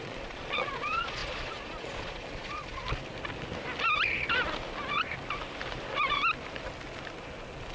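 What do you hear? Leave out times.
Bicycle brakes squealing in short, pitched, honk-like bursts while riding down a dirt forest trail, over the low rumble of tyres on dirt.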